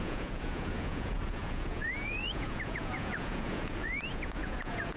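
Ocean surf washing in steadily, with wind blowing on the microphone. About one and a half and three and a half seconds in, a rising whistle sounds, each followed by a few short chirps.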